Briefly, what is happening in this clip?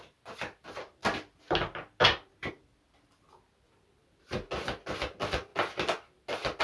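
A deck of large oracle cards being shuffled overhand by hand: quick papery slaps and flicks as packets of cards drop onto the deck.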